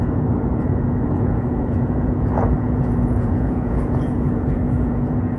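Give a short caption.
Subway station platform ambience.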